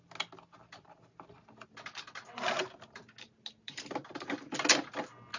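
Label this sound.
sewing machine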